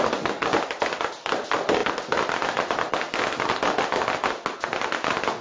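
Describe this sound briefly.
A hanging string of firecrackers going off in a long, rapid, unbroken crackle of bangs.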